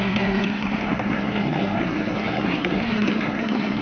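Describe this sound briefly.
Boat engine running with a steady low drone.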